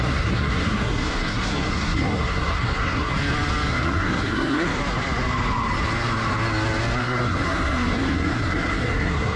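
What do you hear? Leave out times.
Junior Rotax Max two-stroke kart engine running at racing speed. Its revs climb and fall again and again.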